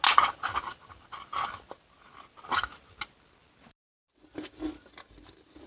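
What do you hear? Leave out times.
Pliers snipping and cracking plastic inside a cordless drill's battery case.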